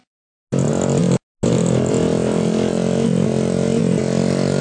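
Honda CRF50 pit bike's small four-stroke single-cylinder engine running at fairly steady revs, its pitch wavering slightly up and down. It cuts in about a second in after a brief silence and drops out for a moment shortly after.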